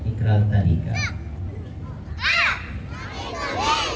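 Young children's high-pitched voices, one child calling out short words into a microphone, loudest about two and a half seconds in. Near the end a group of children start speaking together, as at the start of a recited pledge.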